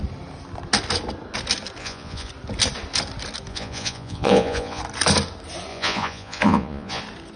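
Handling noise of a replacement phone LCD screen, its bubble-wrap packing and small parts on a silicone repair mat: a string of irregular light clicks, taps and rustles, the loudest about four and a half seconds in.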